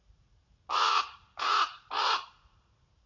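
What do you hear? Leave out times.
Common ravens giving eleven harsh caws in three bouts of five, three and three: alarm calls with a coyote in the area.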